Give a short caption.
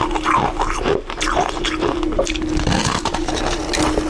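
A frosty slab of pink-coloured ice being bitten and chewed: a fast, irregular run of crisp crunches over a steady hum.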